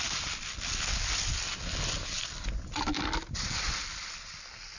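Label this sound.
plastic bag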